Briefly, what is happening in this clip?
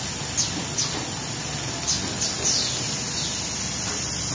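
QFM 460B automatic case-making machine for lever arch files running: a steady mechanical noise with a hiss and brief high squeaks now and then.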